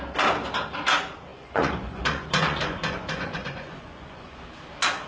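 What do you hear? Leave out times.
Metal grille gate clanking and rattling in a run of sharp knocks.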